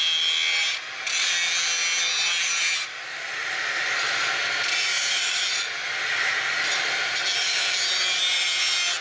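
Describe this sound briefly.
Power grinder grinding steel: a steady, gritty whine that falls off briefly several times as the wheel is lifted and set back on the metal.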